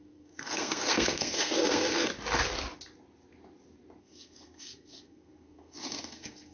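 Cardboard box rustling and scraping as a sisal-rope cat scratcher is handled and pulled out of it. The rustling lasts about two seconds, starting about half a second in, and a shorter, softer rustle comes near the end.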